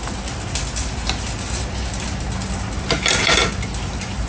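Dry oven-ready lasagna sheets handled and laid into a glass baking dish: faint light ticks, with a short cluster of clicks and rustles about three seconds in.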